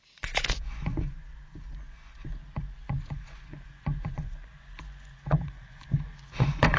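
A small boat being launched or set off on the river: irregular knocks on the hull over a steady low rumble, starting about half a second in after a moment of near silence.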